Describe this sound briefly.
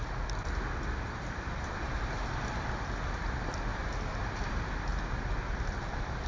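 Steady rain falling on wet pavement, with scattered sharp drip ticks and a low steady rumble underneath.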